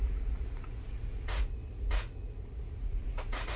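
A pointed steel tool scratching the steel of the horseshoe knife's horse-head handle. Two single short strokes come first, then a quick run of four or five near the end, over a low steady hum.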